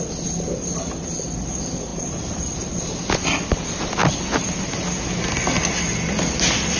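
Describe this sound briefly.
Small clicks and taps of hands handling the throttle body and its wiring connectors on a motorcycle engine.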